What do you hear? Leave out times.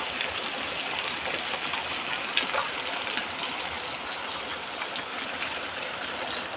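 Heavy rain pouring steadily, a dense even hiss with scattered drops ticking on nearby surfaces.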